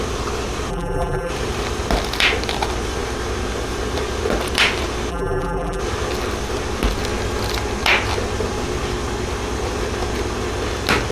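Clear plastic dome-lidded cups being set down and handled on a tabletop: sharp plastic clicks and taps every second or two, some in quick pairs, with a flurry of smaller ticks near the end, over a steady low hum.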